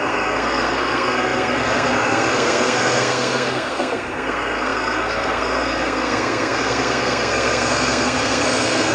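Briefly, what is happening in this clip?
Volvo B9R's diesel engine heard from inside the bus as it pulls away.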